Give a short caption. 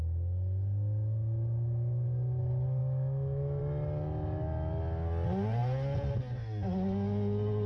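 K24 engine of a swapped Acura Integra, fitted with a Hybrid Racing intake, heard from inside the cabin.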